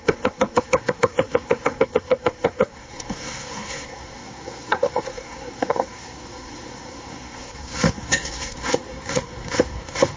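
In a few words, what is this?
knife chopping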